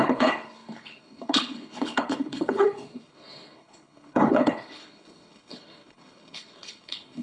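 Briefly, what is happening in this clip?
Glass liquor bottles and a metal cocktail shaker clinking and knocking on a granite countertop.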